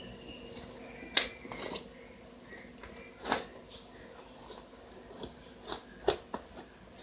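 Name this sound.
slime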